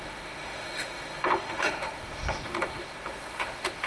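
Scattered clicks and knocks, the loudest about two seconds in, from a freshly painted steel stop bar on a homemade angle-grinder cut-off stand being worked loose where the paint has stuck it.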